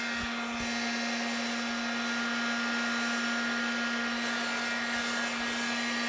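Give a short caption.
Handheld electric dryer running steadily, a motor hum with rushing air, blowing over wet acrylic paint to dry it.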